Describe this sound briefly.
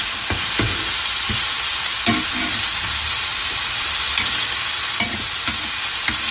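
Pork steaks sizzling on a hot nonstick grill pan: a steady frying hiss.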